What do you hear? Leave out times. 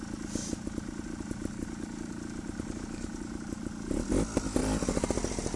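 Trials motorcycle engine running at low, steady revs as the bike is ridden slowly over the trail.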